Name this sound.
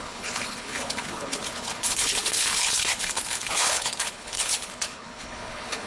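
card pack wrapper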